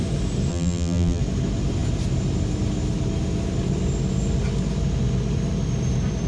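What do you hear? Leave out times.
Steady engine and road noise heard from inside a moving vehicle, with a thin high whine that drifts slowly lower over the stretch.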